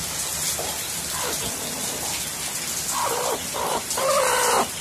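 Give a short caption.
Rain falling steadily as a constant hiss.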